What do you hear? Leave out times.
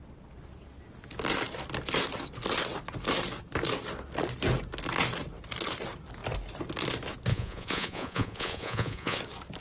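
Slime being squeezed and stretched by hand, giving a dense run of sticky clicks and pops.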